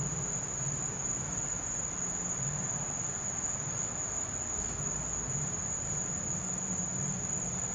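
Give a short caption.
Night chorus of crickets: a steady high-pitched trill that does not let up, over a low, uneven rumble.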